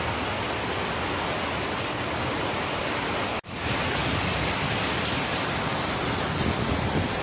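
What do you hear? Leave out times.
Heavy downpour: a steady hiss of rain falling on roofs, paving and trees.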